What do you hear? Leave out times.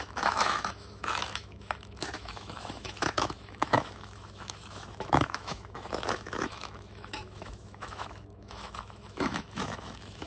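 Plastic bag crinkling and crackling as chunks of Argo cornstarch are shaken out of it into a glass bowl, with sharp irregular crackles and rustles.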